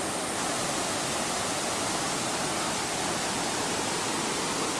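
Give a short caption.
Bald River Falls: whitewater cascading over sloping bedrock, a steady, loud rush of falling water.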